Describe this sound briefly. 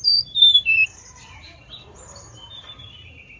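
Female blue flycatcher (tledekan) calling.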